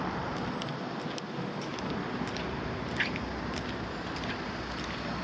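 Steady outdoor city noise with a heavy low rumble, the kind made by street traffic, with a few faint clicks scattered through it.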